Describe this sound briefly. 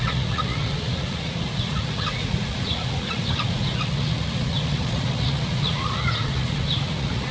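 Birds calling faintly.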